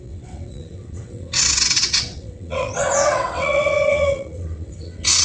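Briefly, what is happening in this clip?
A caged male common iora (sirtu) singing in full voice, in rapid chattering bursts repeated over and over.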